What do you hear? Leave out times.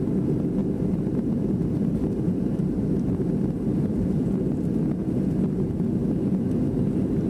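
Boeing 757 cabin noise heard from a window seat during the climb after takeoff: the jet engines and rushing air make a loud, steady, low drone that does not change.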